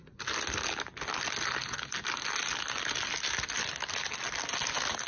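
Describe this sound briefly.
Clear plastic cellophane bag crinkling and crackling as paper stamps in a vellum envelope are pushed back into it. The bag crumples because its adhesive strip is in the way.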